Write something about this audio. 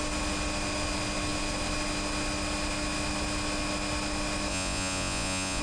Neon Light buzz - cleaned
A self recorded neon light (has the on and off switch sounds included too).
recorded/mixed/created by
Patrick-Raul Babinsky
Do not forget to credit :)